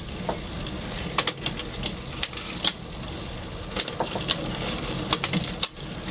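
A bicycle drivetrain turned by hand in a repair stand, with the chain running over the chainrings and cogs, scattered sharp clicks from shifting, and a quick run of ratcheting clicks near the end. The front derailleur is being checked after its adjustment, which now shifts dead on.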